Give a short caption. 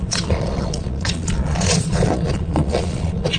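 Close-miked chewing and biting of biryani rice and pork, with frequent wet mouth clicks and smacks.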